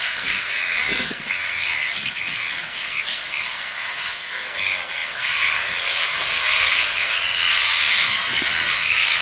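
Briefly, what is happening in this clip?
A large gull colony calling: a continuous chorus of many overlapping short, high calls.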